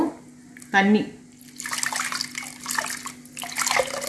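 Water poured and splashing into a clay pot of tamarind water and mashed tomatoes, starting about two seconds in, while a hand squeezes the mixture.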